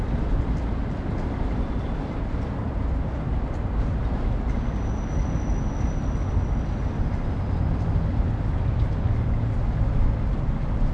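Steady low rumble of city traffic, a constant wash of vehicle noise with no single event standing out. A faint thin high tone comes in briefly around the middle.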